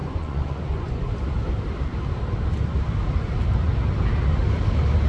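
Strong storm wind blowing across an outdoor microphone: a low, rumbling buffet of wind noise with a hiss above it, growing a little louder about three seconds in.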